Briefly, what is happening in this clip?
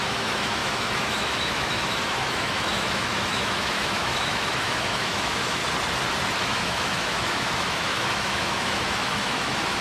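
Steady rush of a mountain stream's flowing water, an even, unbroken noise.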